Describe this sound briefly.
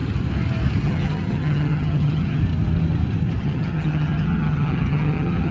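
Busy sci-fi town ambience: a steady, dense rumble like engines or machinery.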